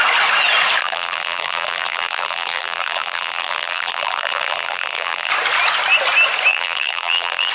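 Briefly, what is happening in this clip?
Water flowing and trickling steadily in a stream.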